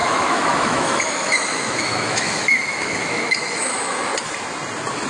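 Badminton rally: a series of sharp racket strikes on the shuttlecock, roughly one a second, with high squeaks of players' shoes on the court mat, over a steady murmur of spectators in the hall.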